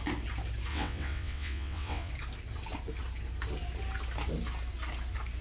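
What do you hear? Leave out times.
A sow and her piglets eating dried corn kernels off a concrete floor: irregular crunching and wet smacking as they chew.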